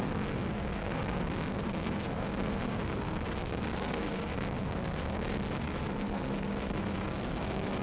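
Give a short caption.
Syma X5C quadcopter's four small coreless brushed motors and propellers buzzing loudly and steadily, heard close up through the drone's own onboard camera.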